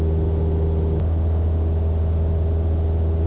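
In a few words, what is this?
aircraft engine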